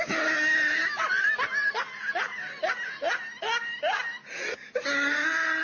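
A person laughing in a quick run of short bursts that rise in pitch, about two to three a second.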